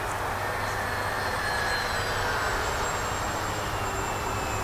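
Radio-controlled model airplanes flying past: a thin propeller and motor whine that drifts slowly down in pitch, over a steady low rumble of wind on the microphone.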